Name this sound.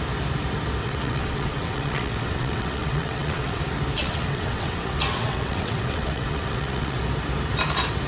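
gas stove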